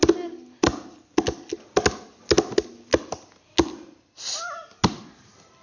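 A toddler's hands slapping a wooden tabletop: about a dozen sharp knocks at an uneven pace that stop about five seconds in, with a brief voice sound shortly before the last knock.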